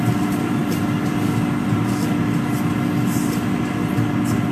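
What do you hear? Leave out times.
Countertop air fryer oven running: its fan makes a steady hum with a constant low tone.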